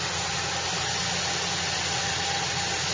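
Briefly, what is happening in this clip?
Coin-operated rice polishing machine running steadily as it mills brown rice to white, a constant motor hum under a steady hiss while the polished rice pours out of the chute.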